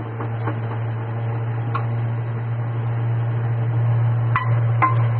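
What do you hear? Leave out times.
Steel spoon clinking against a small steel bowl and scraping on an iron tawa as oil is spread over a paratha.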